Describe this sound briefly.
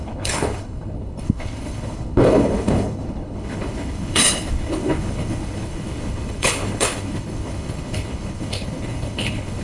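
A metal utensil stirring, clinking and knocking against a metal cooking pot of instant noodles.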